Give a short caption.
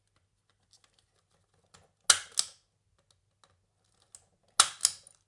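Punch-down tool seating Cat6 wires into the slots of an RJ45 keystone module.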